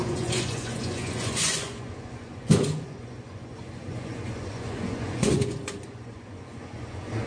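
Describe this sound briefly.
Tap water running into a sink over cutlery, with metal spoons and forks clattering against each other a handful of times. A steady low hum runs underneath.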